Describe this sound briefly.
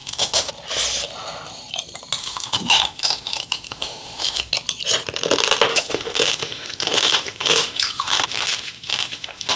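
Close-up crunching and chewing of tangerine tanghulu: the hard sugar coating cracks into many sharp crackles between the teeth as the candied tangerine is chewed.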